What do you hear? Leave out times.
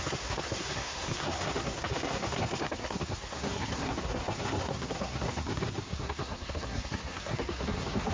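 Loud rushing road and wind noise from driving alongside a semi-truck on a rain-soaked highway: tyres hissing through water on the pavement, with wind buffeting the microphone.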